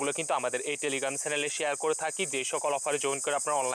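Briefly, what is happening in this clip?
A man speaking continuously, with a steady high-pitched hiss underneath.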